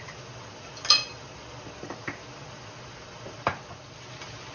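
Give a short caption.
Kitchenware being handled.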